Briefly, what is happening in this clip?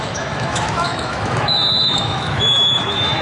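Indoor volleyball match in a large echoing hall.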